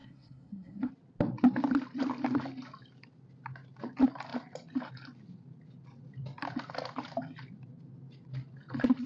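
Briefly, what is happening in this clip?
Water-soaked lumps of roasted dirt crumbling in the hands.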